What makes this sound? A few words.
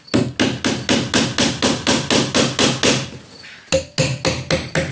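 pounding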